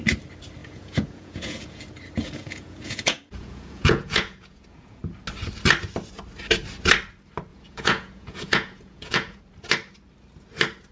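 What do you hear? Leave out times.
A plastic jar of stewed peaches is handled, with a few clicks and knocks of its lid.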